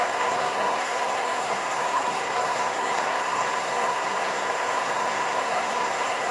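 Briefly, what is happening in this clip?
Holzmann ED750FD benchtop metal lathe running at a steady speed, a steady machine whine with several high tones.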